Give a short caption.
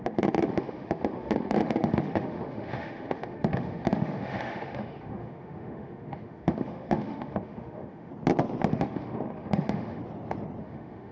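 Fireworks display.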